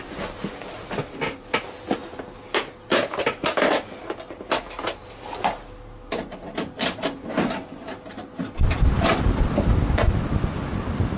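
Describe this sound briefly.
Irregular sharp clicks and clunks of hands handling hard plastic objects.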